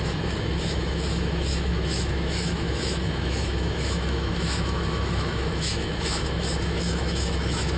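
Tissue rubbed back and forth over a CPU cooler's aluminium heatsink base, wiping off old thermal paste, in even strokes about two to three a second, over a steady low hum.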